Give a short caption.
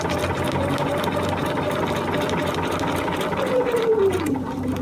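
Domestic sewing machine stitching at a steady fast speed while free-motion ruler quilting, its needle ticking rapidly over the motor whine.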